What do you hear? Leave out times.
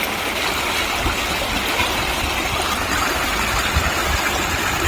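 Shallow, rocky Kosi river rushing and gurgling over stones in a steady wash, with a few low thumps on the microphone.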